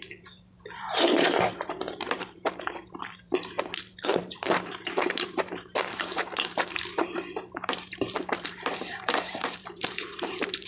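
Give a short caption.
Close-miked chewing and biting of dal, rice and fried okra eaten by hand, with wet food mixed by the fingers on the plate. It is a dense run of quick, crunchy mouth clicks over a faint steady hum.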